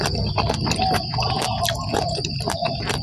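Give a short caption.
Close-miked chewing and mouth smacking, an irregular run of quick wet clicks, while eating spicy chicken-feet salad with vegetables. A steady high insect drone runs underneath.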